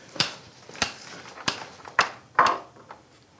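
A series of about seven sharp clicks, roughly one every half second and unevenly spaced, each with a short, high metallic ring.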